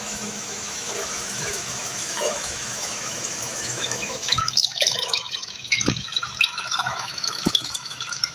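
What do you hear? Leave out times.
Buttermilk poured from a steel mug into a plastic bottle, a steady stream of liquid filling the bottle.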